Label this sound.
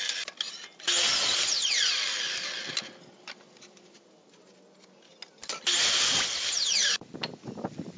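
miter saw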